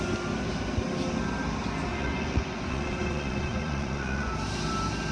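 Automatic car wash tunnel machinery and water spray running with a steady rumble, heard through a glass window, with two short knocks, one about a second in and a louder one about two and a half seconds in.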